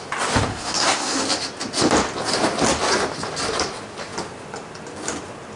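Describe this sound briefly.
Razor knife cutting along the back of a snapped sheet of Kerdi-Board foam tile backer, with the board's scraping and rubbing and a run of sharp clicks and knocks.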